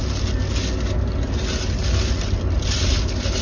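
Steady low rumble in a car's cabin, with rubbing and rustling noise over it.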